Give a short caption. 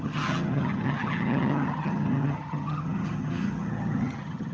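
Subaru Impreza rally car's flat-four engine revving hard in short bursts, broken by gear changes and lifts off the throttle as it takes a tight bend, with a few sharp cracks.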